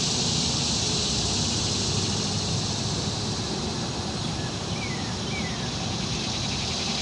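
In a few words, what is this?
insect chorus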